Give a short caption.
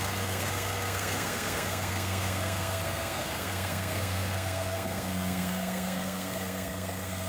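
Kubota DC70 Plus combine harvester's 70 hp diesel engine running steadily under load as it works through standing rice.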